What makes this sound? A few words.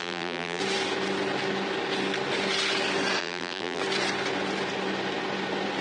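sticker sheets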